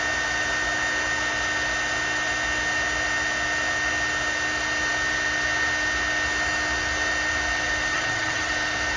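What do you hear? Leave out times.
Tacklife mini hot air gun running steadily, a fan whine over a rush of hot air. It is melting the solder and shrinking the tubing of a solder-seal wire connector.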